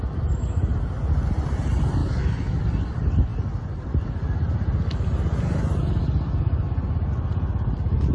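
Motorbike riding along a road: a steady engine and road noise with wind rumbling on the microphone.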